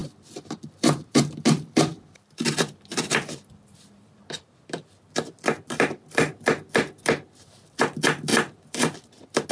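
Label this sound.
knife chopping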